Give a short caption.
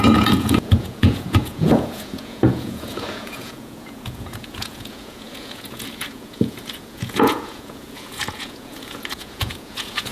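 Kitchen work sounds: utensil clicks and knocks.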